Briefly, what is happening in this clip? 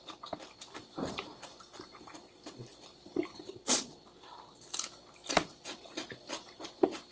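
Close-up chewing and crunching of food, with frequent short sharp clicks of chopsticks against the plates.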